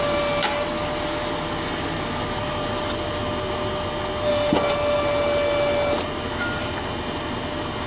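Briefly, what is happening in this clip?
Hydraulic log splitter running with a steady hum.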